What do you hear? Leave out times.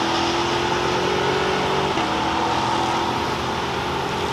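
A car accelerating hard down a drag strip at full throttle, its engine pitch climbing steadily and dropping at each upshift.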